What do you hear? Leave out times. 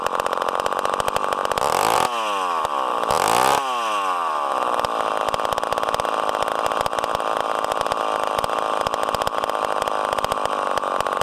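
Poulan 744 gear-drive bow saw's 74 cc 245 two-stroke engine, fitted with a custom exhaust stack, running at high revs with no cut under way.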